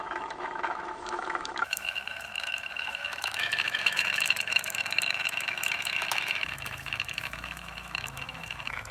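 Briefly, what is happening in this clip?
Marbles rolling down the grooved wooden curves of a HABA marble slope: a continuous rolling rumble with many small clicks as the marbles knock against one another and the wood.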